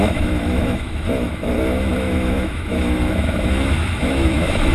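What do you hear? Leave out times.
Dirt bike engine revving up and down over and over as the throttle is worked on a rocky trail.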